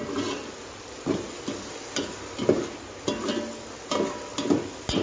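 Sliced onions sizzling in hot oil in a stainless steel pot, with a ladle stirring and scraping the pot about twice a second. The stirring stops near the end.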